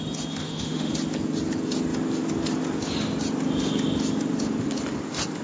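Hand trigger spray bottle squirting water in a quick series of short spritzes, wetting cocopeat. Crickets trill steadily and high-pitched behind it, with a low steady hum through most of it.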